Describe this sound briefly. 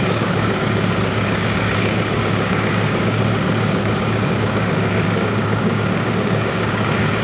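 Fordson Major tractor engine running steadily under load while it pulls a plough, a loud even sound with a constant low note.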